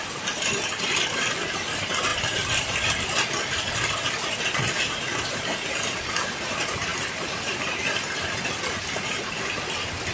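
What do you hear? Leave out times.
Heavy rain falling steadily, a dense patter of drops on wet ground and puddles.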